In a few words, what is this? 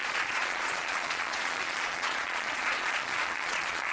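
applause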